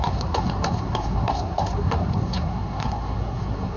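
Tarot cards being handled: light, irregular clicks and snaps of the cards, about three a second, as one is drawn and laid on the spread, stopping about three seconds in. A faint steady low hum runs underneath.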